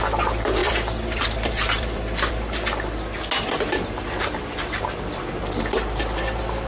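Metal ladle stirring and knocking in a pot of boiling chicken soup, giving scattered light clicks and a few sharper knocks, the loudest about three and five and a half seconds in.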